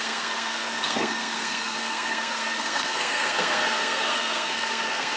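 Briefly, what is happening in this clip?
Neatsvor X520 robot vacuum cleaner running: a steady motor hum with a high whine. Three brief knocks stand out along the way.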